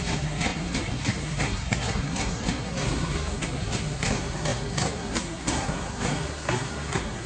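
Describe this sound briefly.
Scag Tiger Cat II zero-turn mower engine running rough and uneven.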